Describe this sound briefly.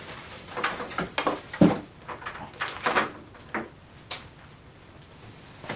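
Unpacking handling noises: a laptop and its packaging set down and moved about on a desk, a run of knocks and rustles of plastic wrapping and cardboard.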